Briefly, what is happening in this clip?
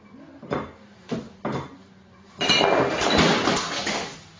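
Dishes and cutlery clinking and knocking in a string of separate sharp knocks as a gull moves and pecks among plates on a kitchen counter.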